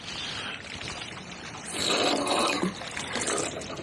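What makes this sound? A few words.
tackle handling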